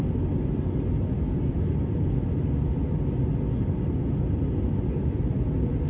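Steady, deep cabin noise of an airliner in flight: its wing-mounted jet engine and the rushing air, heard from a window seat over the wing during the descent to landing.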